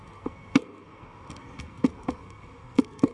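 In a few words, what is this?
piston tapping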